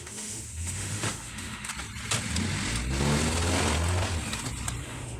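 A motor vehicle's engine that builds up over a few seconds, is loudest around three and a half seconds in, then fades, with a few sharp clicks from a circuit board being handled.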